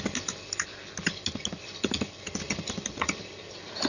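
Typing on a computer keyboard: quick runs of key clicks, pausing for most of a second before a last couple of keystrokes near the end.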